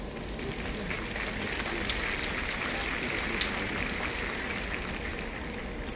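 Stadium crowd applauding: a dense patter of clapping that swells through the middle and eases off slightly near the end.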